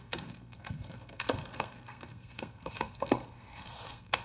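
Homemade milky slime of white glue and laundry detergent squeezed and kneaded by hand, giving irregular sticky squelches, clicks and crackles.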